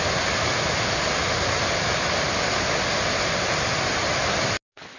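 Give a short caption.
Mountain creek rushing over rocks, a steady noise of flowing water.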